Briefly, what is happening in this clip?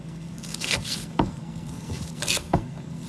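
Kitchen knife cutting and dicing a peeled onion on a plastic cutting board.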